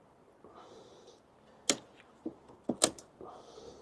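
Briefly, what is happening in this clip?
Wooden beehive frames and hive parts being handled: a handful of sharp knocks and clicks.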